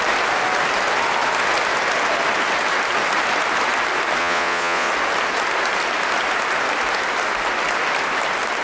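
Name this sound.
audience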